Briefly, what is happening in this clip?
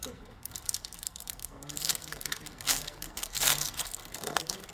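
Foil trading-card pack being torn open and its wrapper crinkled.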